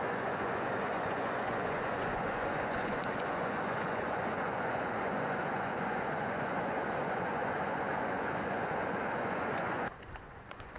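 A stream rushing steadily, cut off abruptly near the end, after which only a few faint knocks remain.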